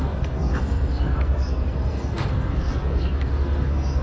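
Outdoor city ambience: a steady low rumble with small birds chirping in short, frequent calls, and one sharp click about two and a half seconds in.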